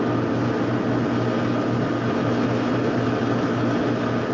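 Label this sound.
background noise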